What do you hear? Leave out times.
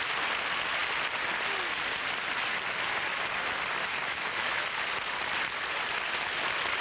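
Studio audience applauding, loud and steady throughout.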